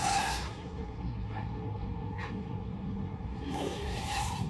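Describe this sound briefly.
Brushless motors and propellers of a 5-inch FPV quadcopter, the Orqa Dream X, spooling up and revving.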